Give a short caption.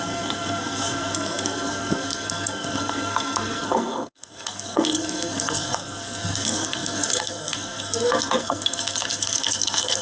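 Whole dried red chillies, curry leaves, a green cardamom pod and a cinnamon stick sizzling and crackling in hot ghee in a frying pan as a tadka.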